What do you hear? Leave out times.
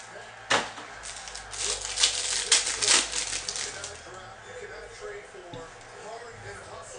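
Plastic trading-card pack wrapper crinkling and tearing open by hand.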